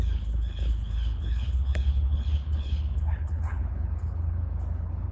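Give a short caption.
Bird calls.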